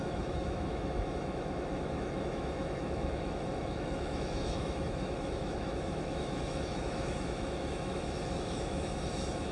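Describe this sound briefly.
Steam locomotive working towards the platform with a steady mechanical running noise and steam hissing from its open cylinder drain cocks.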